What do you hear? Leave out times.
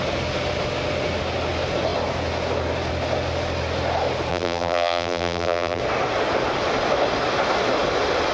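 Diesel engine of a JR KiHa 47 railcar heard from inside the car while the train runs, a steady low drone over track and wheel noise.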